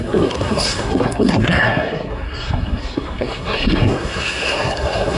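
Choppy sea slapping against a jet ski's hull, with wind on the microphone. There are a few sharp knocks in the first couple of seconds.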